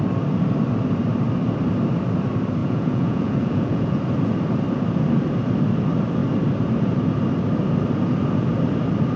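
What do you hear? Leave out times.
Cabin noise of the Shanghai Maglev (Transrapid) train running at speed: a steady rush with a faint high whine on top.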